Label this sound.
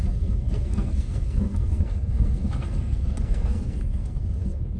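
car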